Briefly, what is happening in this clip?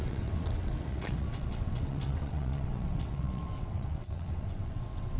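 Advance Lifts Model 2500 hydraulic scissor lift table lowering, with a steady low hum.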